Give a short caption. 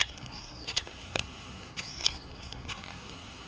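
Gull chick peeping.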